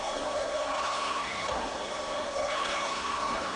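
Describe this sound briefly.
Canister vacuum cleaner running with a steady high motor whine and rushing air as the nozzle is worked over carpet and sofa, with a few sharp knocks.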